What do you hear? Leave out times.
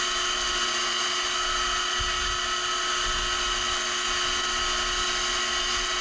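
Table saw running with a steady whine as weathered boards are ripped along the fence.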